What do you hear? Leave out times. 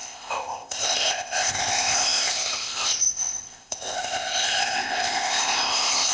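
Two steel kitchen knife blades scraped against each other close to a microphone, in three long rasping strokes with short pauses between them. It is heard played back through a tablet's speaker.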